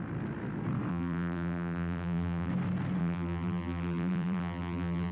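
Piston engines of a twin radial-engine propeller plane running at high power for takeoff: a steady drone that grows a little louder about half a second in, its low hum creeping up in pitch.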